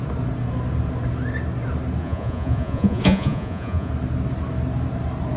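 Steady low mechanical hum of room machinery, with one sharp knock a little over two and a half seconds in and a faint short rising squeak about one and a half seconds in.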